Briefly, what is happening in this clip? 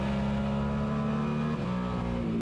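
Suzuki SV650's 645 cc V-twin engine, heard onboard while racing.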